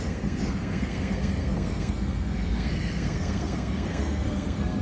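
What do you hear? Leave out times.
CSX freight train's tank cars and covered hopper cars rolling past: a loud, steady rumble of steel wheels on the rails.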